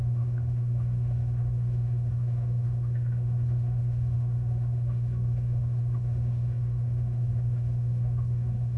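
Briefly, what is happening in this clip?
Aquarium filter running underwater inside the tank: a steady low hum with a constant wash of moving water.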